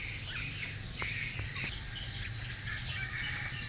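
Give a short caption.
Insects and birds calling together: a steady high trilling with many quick chirps over it.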